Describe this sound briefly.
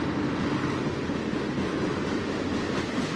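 Canadian National freight train cars rolling past close by: a steady, loud rumble of steel wheels on the rails with rhythmic clickety-clack over the rail joints.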